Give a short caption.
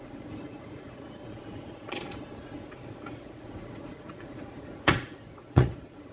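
Hard plastic knocks from handling a Makita cordless drill's split housing as its halves are fitted together over the motor and gearbox.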